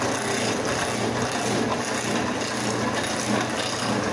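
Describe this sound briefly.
Hand chisel cutting into a large wooden blank spinning on a wood lathe: a continuous rough scraping and chattering of the tool on the wood, with a steady hum underneath.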